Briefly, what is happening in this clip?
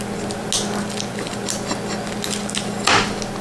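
Small clicks and taps of hands working tape and a thin lead-wire cable on a bench, with the aluminium beam knocking lightly against the work surface as it is moved.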